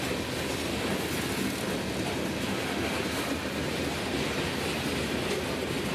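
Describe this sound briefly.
Freight train of covered hopper cars rolling past at speed: steady wheel-on-rail rumble with wheel clatter.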